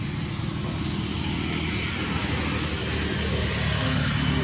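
A distant engine droning steadily, growing a little louder near the end.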